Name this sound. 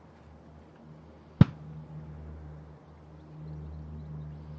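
turboprop aircraft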